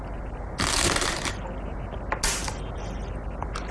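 Go stones clacking: a short clatter of stones about a second in, then a single sharp click of a stone set down on the board.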